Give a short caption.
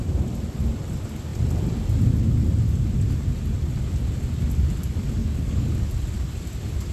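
Steady rain.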